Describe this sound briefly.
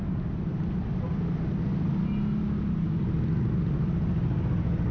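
Heavy, slow-moving road traffic close by: car, jeepney, van, truck and motorcycle engines running together in a steady low drone.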